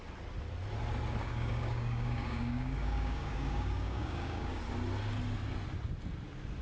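Pickup truck with a utility body driving through deep snow, engine revving as it passes; the engine note rises and falls, loudest through the middle and easing off near the end, over the rushing noise of tyres churning snow.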